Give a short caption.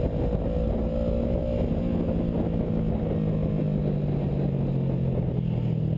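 Motorcycle engine running under the rider at changing revs. Its pitch climbs and drops back in steps through the bends.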